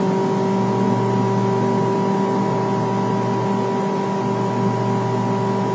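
Steady electrical hum, several constant tones over a faint even hiss, with nothing else happening.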